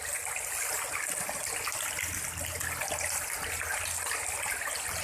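Water pouring steadily into a round tarpaulin pond from an inlet pipe, mixed with many small, quick splashes and slurps of densely stocked catfish feeding at the surface.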